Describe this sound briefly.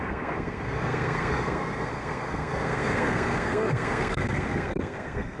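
Wind rushing over a bicycle-mounted camera's microphone while riding in traffic, mixed with the running engine of a bus ahead and nearby cars. The rush swells and fades a couple of times.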